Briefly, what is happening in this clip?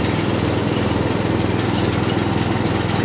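Riding lawn mower's engine running steadily while mowing grass, a loud, even drone.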